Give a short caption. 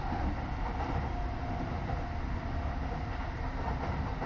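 Electric commuter train running at speed, heard from inside the passenger car: a steady rumble of wheels on rail with a faint motor hum and an occasional click from the rail joints.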